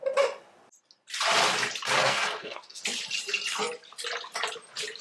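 Kitchen tap water running and splashing into a sink in two short gushes, followed by lighter splashing with a few small clinks.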